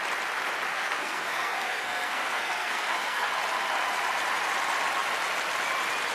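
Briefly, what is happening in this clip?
Large theatre audience applauding.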